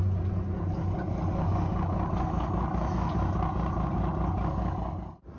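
Steady, loud drone of a ferry's diesel engine running at speed on board the ship. The drone drops out abruptly for an instant near the end, then resumes.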